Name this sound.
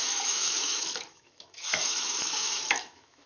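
faucet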